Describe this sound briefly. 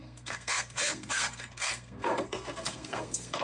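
Irregular clicks, knocks and rustles of a refrigerator fan motor assembly being handled and fitted: its plastic housing, metal bracket and wiring harness worked by hand.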